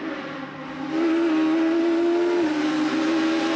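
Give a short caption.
Rally car engines revving hard through the gears, the pitch climbing and falling with each shift and lift.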